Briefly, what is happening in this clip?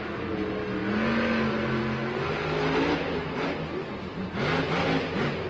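Monster truck's supercharged V8 engine revving, its pitch rising and falling again and again as the truck drives and turns over the dirt.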